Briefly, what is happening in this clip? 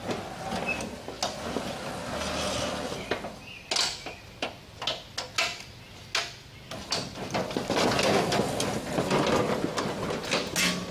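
Homemade electric lawn tractor ramming and pushing a pile of wooden boards.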